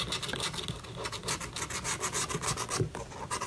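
Scratch-off lottery ticket being scratched with a small tool: a faint run of quick rasping strokes, several a second, as the coating comes off the number spots.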